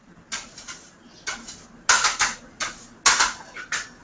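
Pizza dough being stretched and handled on a kitchen counter: a run of short, irregular soft knocks and brushing sounds, the loudest about two and three seconds in.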